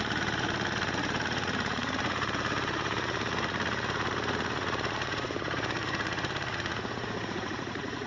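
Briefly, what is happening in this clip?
Two-wheel walking tractor's single-cylinder diesel engine running under load as it pulls a laden trailer through mud.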